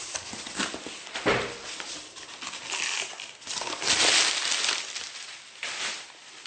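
Cardboard box flaps being pulled open and plastic air-pillow packing rustling and crinkling in irregular bursts, with a sharp knock about one and a half seconds in and the loudest crinkling about halfway through.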